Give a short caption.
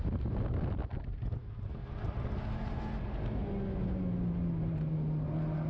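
Race car engine running hard around a circuit, its pitch climbing under acceleration and dropping back at gear changes and braking.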